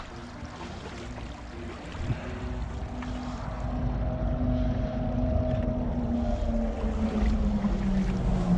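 Shallow stream water rushing and splashing around a wader's legs as he steps through a rocky creek, growing louder after a couple of seconds. A faint low hum slowly falls in pitch through the second half.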